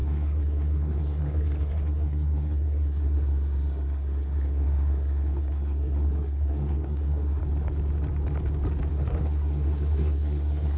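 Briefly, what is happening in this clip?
Motorcycle running steadily on the move, a loud low rumble with a steady engine drone.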